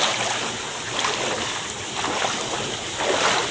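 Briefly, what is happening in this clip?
Steady rush of a shallow jungle stream, with boots splashing and stepping through the water and many short knocks.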